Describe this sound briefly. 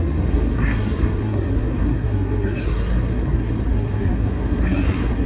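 Steady low roar of jet engines and airflow heard inside an airliner cabin during climb-out.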